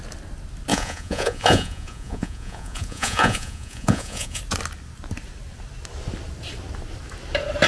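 Long metal fire tongs clanking against burning logs, a metal grate and the steel bowl of a fire pit as the fire is arranged. A few sharp clanks and knocks, the loudest about one and a half and about three seconds in, and another near the end.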